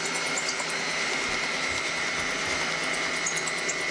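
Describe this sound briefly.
Bosch stand mixer running, its whisk beating eggs and sugar in the steel bowl.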